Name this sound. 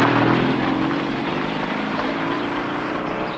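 car engine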